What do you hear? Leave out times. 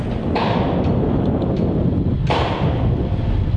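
Construction site noise: machinery engines running with a steady low rumble, broken by a series of sharp metallic knocks and clanks.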